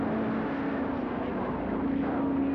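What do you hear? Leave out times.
CB radio receiver on channel 6 during skip: a strong signal comes in suddenly and fills the speaker with loud, steady static and a low steady tone, with no clear voice.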